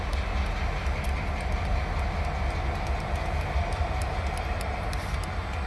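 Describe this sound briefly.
Canadian Pacific freight train passing close by.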